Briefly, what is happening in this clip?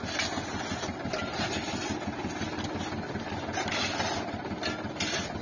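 Mitsubishi Canter dump truck's diesel engine idling steadily, with shovels scraping and striking sand and gravel around its rear wheel. Several sharp knocks.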